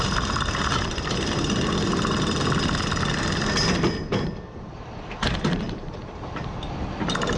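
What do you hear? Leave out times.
An oyster dredge boat's engine and hauling gear running loud and steady.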